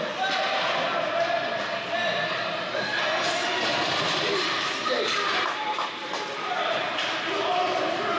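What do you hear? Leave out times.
Ice hockey rink sound: spectators talking and calling out.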